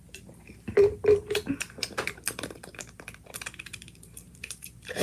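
Plastic cap and bottle of a Prime sports drink being handled: two sharp knocks about a second in, then a scattered run of light clicks and taps, and a louder burst right at the end.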